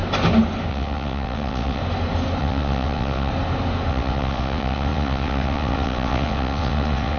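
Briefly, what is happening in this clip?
Hyundai crawler excavator's diesel engine running steadily under working load, a deep even drone, with bursts of clatter as concrete rubble scrapes and knocks in the bucket.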